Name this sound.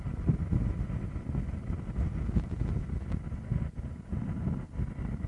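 radio static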